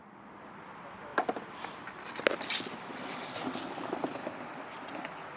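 Skateboard wheels rolling over hard pavement in a steady rumble, with a few sharp clacks of the board about one and a half and two and a half seconds in.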